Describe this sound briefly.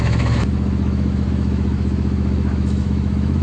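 Lawn tractor engine running steadily.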